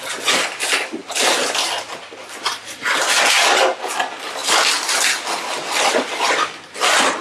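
Orange latex 160 twisting balloon squeaking and rubbing against itself in a run of irregular squeaks as it is twisted into loops for a balloon fish's fins.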